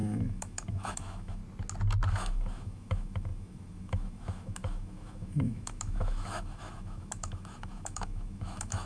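Irregular, scattered clicks of a computer mouse and keyboard keys being pressed.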